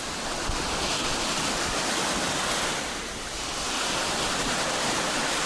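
Small waves breaking and washing up on a sandy shore: a steady rushing surf that swells a little a couple of times, with wind buffeting the microphone.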